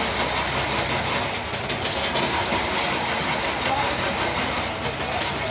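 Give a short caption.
Large knife scraping the scales off a big tripletail fish in continuous repeated strokes.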